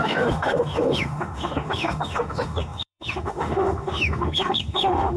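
A small flock of Silkie chickens clucking, with young chicks cheeping in many short calls that slide down in pitch. The sound drops out for a moment about three seconds in.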